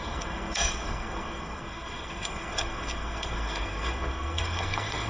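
Light metal clicks and taps as locking C-clamp pliers and a cast iron hacksaw part are handled against a steel angle plate, with one sharp, loud click about half a second in and another near the end.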